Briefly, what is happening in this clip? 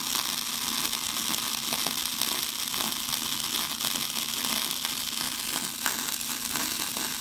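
Short-circuit (short-arc) MIG welding arc crackling steadily, just like bacon frying: the wire shorting into the weld puddle and blowing apart over and over, throwing spatter.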